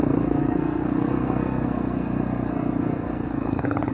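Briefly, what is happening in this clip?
Quad (ATV) engine running throughout.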